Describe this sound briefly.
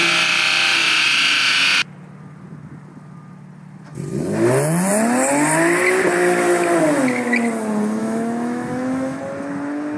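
A 2008 Infiniti G37S's 3.7-litre V6, breathing through Stillen headers, high-flow cats and catback, makes a full-throttle pull on a chassis dyno.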